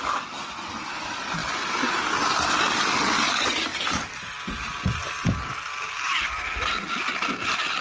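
Battery-powered toy car's small electric motor whirring as the car runs round a loop of flexible plastic track, swelling to its loudest about three seconds in. A few low knocks follow shortly after.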